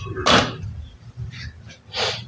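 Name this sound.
roti pressing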